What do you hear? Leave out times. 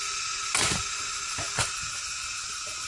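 Scattered short, sharp clicks and knocks, about ten of them at irregular intervals.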